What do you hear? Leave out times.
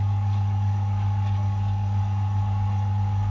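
Mill drill running steadily with its cutter in a bore in the tool-holder casting, a deep motor hum under a higher steady whine.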